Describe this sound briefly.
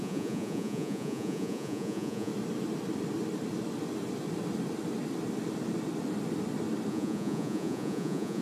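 Steady cabin noise of a Boeing 757-200 heard from a window seat over the wing during final approach: the engines and the airflow make an even low rumble that holds level throughout.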